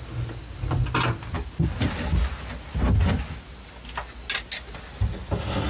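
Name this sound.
nail gun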